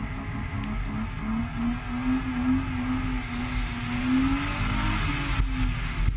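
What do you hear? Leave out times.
BMW E30's engine revving up and down again and again as the car is driven through snowy bends, over a steady low rumble.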